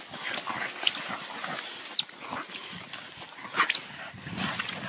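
Dogs fighting a tejón (coati) in dry leaf litter: several short, sharp, high squeals or yelps, each falling in pitch, over scuffling and rustling leaves.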